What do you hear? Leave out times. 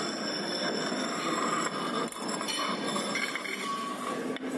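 Restaurant dining-room noise: a steady din with scattered clinks and knocks of dishes and cutlery.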